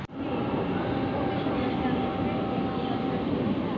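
Steady rumble of road traffic, with a thin steady whine that starts about half a second in and stops near the end. A brief sharp gap in the sound comes just after the start.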